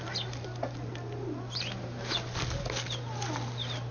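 Birds calling faintly: scattered short, high chirps and a few lower sliding calls, over a steady low hum.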